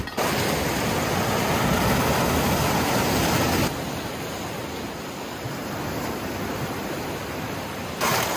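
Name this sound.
water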